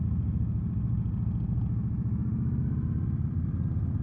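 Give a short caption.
2020 Indian Scout's V-twin engine running at low speed as the motorcycle rolls.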